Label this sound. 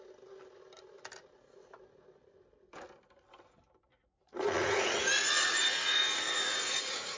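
power saw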